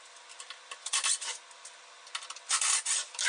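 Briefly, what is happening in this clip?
Cordless screwdriver running in short bursts as it backs screws out of a particleboard cabinet, with clinks of loose screws and knocks and scrapes of the wooden panels being handled.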